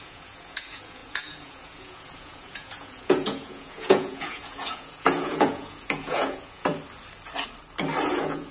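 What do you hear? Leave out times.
Metal spatula stirring sour yogurt into onion-spice masala frying in a non-stick kadai, with a steady frying sizzle underneath.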